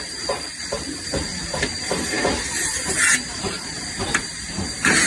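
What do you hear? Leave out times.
Palm sap boiling down for palm sugar in a large wok over a wood fire.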